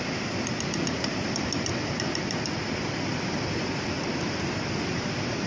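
Steady rushing noise. About half a second in comes a quick run of about a dozen sharp, high ticks, lasting roughly two seconds.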